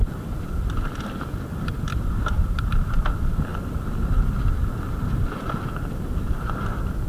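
Mountain bike riding a dirt trail, heard from a handlebar-mounted camera: wind buffeting the microphone over the rolling tyres, with a quick run of sharp clicks and rattles between about one and three and a half seconds in.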